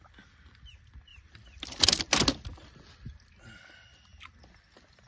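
Two or three sharp knocks about one and a half seconds in, over faint wind and water noise, as a fishing line is hauled in by hand over the side of a small boat.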